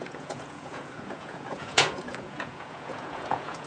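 Handling of a foil-covered reflector panel as it is tilted back: scattered light ticks and crinkles, with one sharp click about two seconds in.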